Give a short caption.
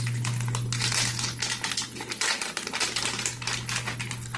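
Crinkling of a plastic snack bag of Chippy barbecue corn chips being opened and handled, in two long bouts with scattered sharp crackles between, under a low hum that cuts in and out.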